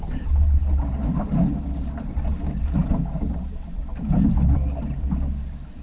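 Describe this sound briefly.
Low, uneven rumble of wind buffeting the microphone on an open boat at sea.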